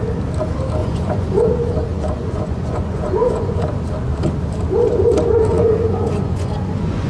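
Light rapid ticking of a Torx T10 bit driver being turned by hand to undo the small screws on the Haldex coupling pump's strainer. Four short whines at a middle pitch, the longest about a second long past the middle, stand out above the ticking.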